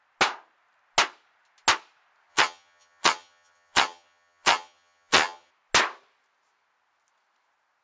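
A hammer striking a metal plate nine times in a steady rhythm, about 0.7 seconds apart, each blow ringing briefly. This is a shock-sensitivity test on a small sample of tetrabromoethylenediamine, which gives nothing that could be called an explosion.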